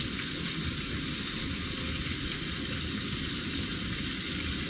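Fish frying in hot canola oil in a skillet on a single-burner propane stove: a steady sizzle.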